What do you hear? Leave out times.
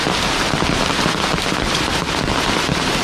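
Heavy rain falling, a dense, steady patter of drops.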